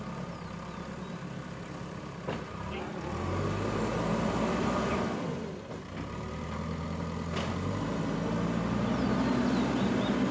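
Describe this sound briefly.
The diesel engine of a JCB backhoe loader runs steadily while loading soil into a tipper truck.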